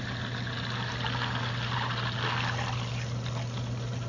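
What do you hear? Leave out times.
Butter sizzling and bubbling steadily in a stainless steel saucepan on an electric cooktop, over a constant low hum.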